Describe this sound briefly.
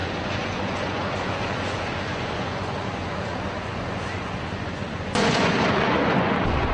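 Tank engines running with a steady low din.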